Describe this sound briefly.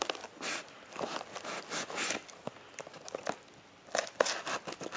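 Hands tearing open and rustling a mailed shipping package: irregular bouts of crinkling, tearing and scraping, with quieter pauses between them.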